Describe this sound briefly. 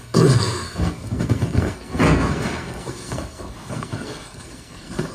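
Footsteps going down a carpeted staircase and onto a hard floor: irregular soft thumps and clicks.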